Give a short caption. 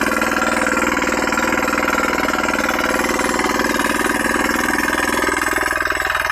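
KisanKraft 9 hp air-cooled single-cylinder diesel power weeder running steadily under load while tilling soil, its engine giving a rapid, even knocking beat.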